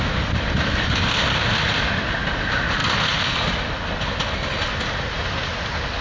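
Freight train of tank cars rolling away, its wheels clicking over the rail joints, with bursts of hissing rail noise about a second in and again about three seconds in. It grows quieter as the train recedes.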